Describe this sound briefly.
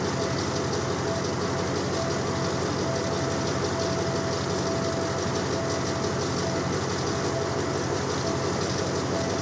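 Diesel locomotive engine idling steadily, a low engine note with a constant whine above it.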